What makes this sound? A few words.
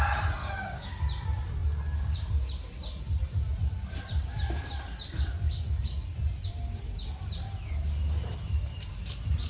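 rooster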